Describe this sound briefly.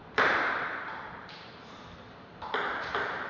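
Table tennis ball clicking back and forth off the rackets and the table in a series of rallies, with short pauses between points. Each sharp hit echoes briefly, as in a large hall.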